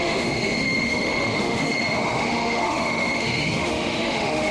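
Subway train running in an underground station, a steady rumble with a continuous high-pitched tone over it.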